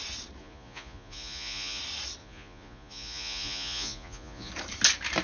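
Molotow aerosol spray paint can hissing in three short bursts, followed by a few sharp clicks and knocks near the end.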